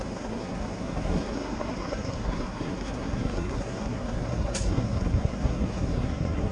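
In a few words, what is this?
tractor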